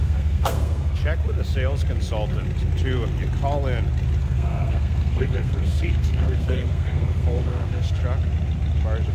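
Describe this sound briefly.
A 1984 Dodge D150 pickup's engine idling steadily with a low rumble.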